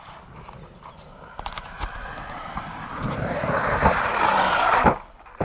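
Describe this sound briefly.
Radio-controlled off-road truck driving fast over a dirt track toward the camera.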